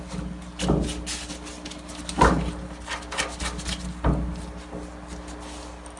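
Three light knocks and clinks of steel suspension parts being handled as the upper ball joint stud is seated in the spindle and its nut started by hand, the loudest near the middle.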